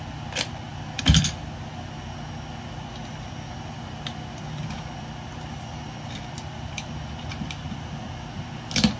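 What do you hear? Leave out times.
Irregular clicks, taps and a few louder knocks of plastic and metal scrap parts being handled as plastic insulation is stripped off, over a steady low hum.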